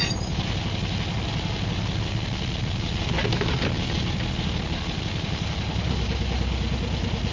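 Diesel railcar engine idling with a steady low rumble while the railcar is refuelled from a can. The sound cuts off abruptly just before the end.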